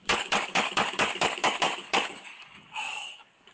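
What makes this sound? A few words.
handgun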